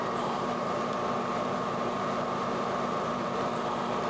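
Steady machine hum, with a constant high whine over a lower drone and an even hiss.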